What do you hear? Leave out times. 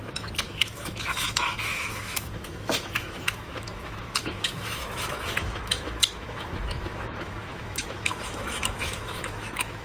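Chopsticks clicking again and again against a bowl as rice and braised meat are scooped up and eaten, with softer chewing sounds in between.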